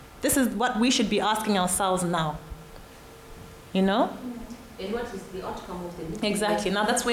VHS, Hamm, Germany - Everyone has something to give...
Yvonne's speech: how can we empower ourselves as women....?!
Yvonne Makopa is board member of Yes-Afrika e.V.
July 2014